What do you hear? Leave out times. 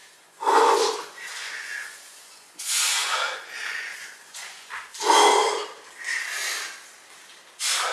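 A man breathing hard under the strain of a kettlebell complex.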